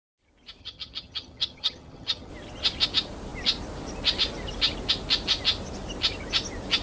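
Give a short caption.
Clamorous reed warbler calling: short, sharp notes repeated in quick clusters of several, with brief pauses between clusters.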